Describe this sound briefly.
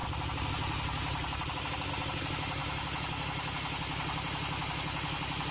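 Small single-cylinder diesel engine of a water well drilling rig starting: a faint click.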